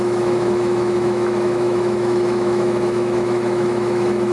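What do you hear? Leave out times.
JET belt and disc sander running with a loud, steady hum while a balsa wood dragster body is pressed against the sanding belt.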